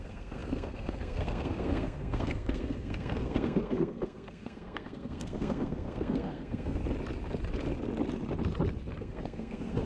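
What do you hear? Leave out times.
Trek Slash full-suspension mountain bike ridden fast down a dirt singletrack: knobby tyres rolling over dirt and pine needles and the bike rattling over bumps, with wind buffeting the action camera's microphone.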